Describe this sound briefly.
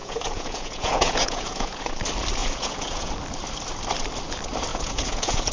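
Bike riding down a rough, bumpy track, heard from a camera on its mount: constant rattling and knocking over the ground.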